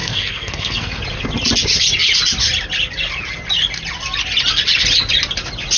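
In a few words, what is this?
budgie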